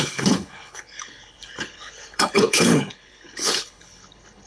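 Dishes and cutlery clinking and knocking during a meal, in a few separate bursts with short pauses between.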